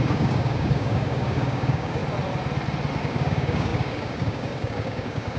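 Motorcycle engine running steadily while the bike rides along, under a steady rush of road and air noise. It eases a little about three and a half seconds in.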